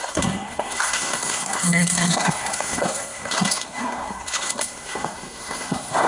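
Footsteps on a hard floor with the knocking and rustle of duty gear against a body-worn camera as an officer walks, with a short beep about one and a half seconds in.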